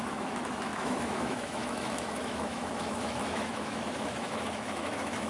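Drag-race cars' engines running at a steady idle as they roll slowly through the staging lanes, with no sharp revving.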